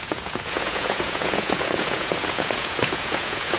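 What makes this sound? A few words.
rain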